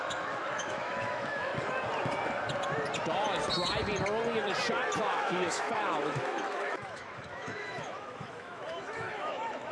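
Basketball game sound in an arena: sneakers squeaking on the hardwood, the ball bouncing, and a noisy crowd. The crowd gets louder midway, with a short referee's whistle about three and a half seconds in. The sound drops suddenly about six and a half seconds in.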